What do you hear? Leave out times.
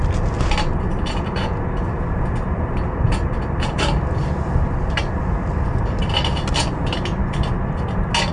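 Scattered taps and scrapes of hand work on a brick chimney over a low steady rumble.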